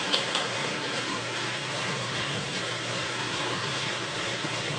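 South Bend 13-inch metal lathe, its VFD-driven motor, belts and spindle running steadily at top speed, about 880 RPM. A few light clicks come just after the start.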